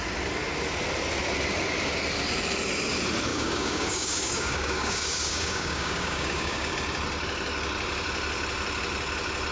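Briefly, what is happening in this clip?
Diesel transit buses idling at a stop with a steady low rumble.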